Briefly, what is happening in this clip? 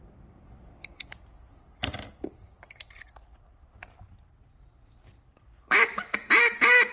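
Single-reed duck call (J-frame) blown in test quacks.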